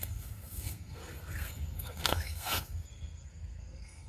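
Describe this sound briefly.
A macaque biting into a green fruit and tearing its skin off with its teeth.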